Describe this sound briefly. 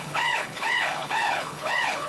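Roller canary singing.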